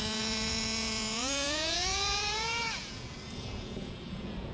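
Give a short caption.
Traxxas Jato 3.3's small two-stroke nitro engine idling high with a few quick throttle blips.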